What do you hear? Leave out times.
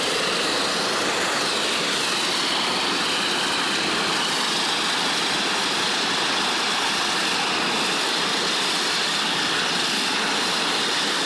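NLB Spin Jet 40,000 psi rotating water-jet head blasting the floor: a loud, steady hiss of ultra-high-pressure water spray.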